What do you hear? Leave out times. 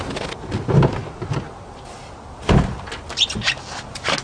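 A heavy thump as the pickup's door shuts.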